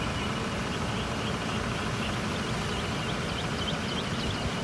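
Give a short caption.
Outdoor ambience: a steady low rumble.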